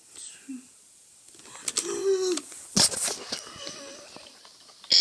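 A child's wordless vocal sounds: a short wavering sound, a sharp click about three seconds in, then a loud, harsh growl near the end.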